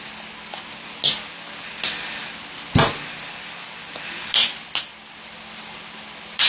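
Hands clapping and slapping together during sign language: six sharp slaps at uneven intervals, the loudest about four and a half seconds in and near the end, over a faint steady hum.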